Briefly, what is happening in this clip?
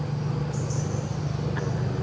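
Insects trilling in the background.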